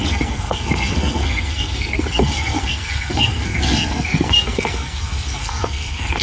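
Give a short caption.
Rustling and scattered knocks from handling a flat plastic irrigation pipe as it is laid out and fitted, over a steady low rumble, with birds chirping.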